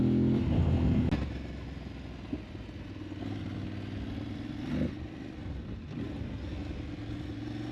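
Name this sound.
motorcycle engine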